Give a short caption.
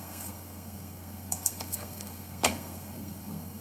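Computer keyboard keys clicking in a few short, separate clusters over a low steady hum.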